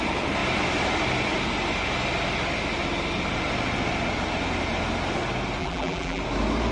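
John Deere 4520 tractor's six-cylinder turbocharged diesel engine running steadily as the tractor pulls slowly out of the shop, getting louder about six and a half seconds in.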